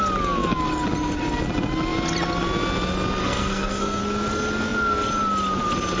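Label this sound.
car engine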